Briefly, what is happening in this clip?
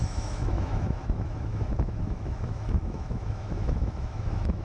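Wind buffeting the microphone of a bike-mounted GoPro on a moving road bicycle: a loud, steady low rumble.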